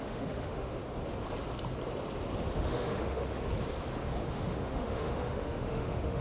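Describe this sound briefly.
Rough surf washing and breaking through an inlet.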